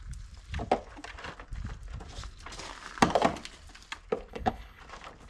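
Hard plastic shelving parts knocking and clicking together as the legs are pushed into the shelf holes. A handful of sharp knocks, the loudest about two and a half seconds in.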